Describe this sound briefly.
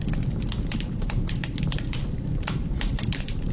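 Wood fire burning in a fireplace: a steady low rush of flames with frequent, irregular crackles and pops from the logs.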